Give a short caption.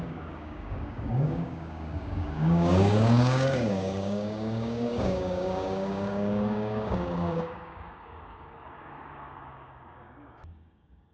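Audi S5's 3.0 TFSI V6 running through a home-made custom exhaust with an X-pipe, accelerating hard past and away.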